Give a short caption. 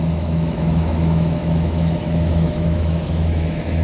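Cabin drone of a light single-engine propeller airplane in cruise: the piston engine and propeller give a steady low drone with a pulsing throb.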